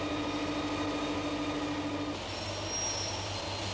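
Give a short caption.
Diesel locomotive running with a steady low hum, as it prepares to pull out.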